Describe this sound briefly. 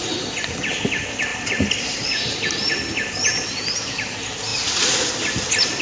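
Outdoor ambience of insects and birds.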